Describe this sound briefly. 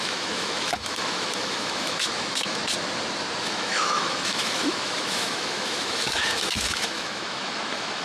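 Steady rush of river water running over rocks.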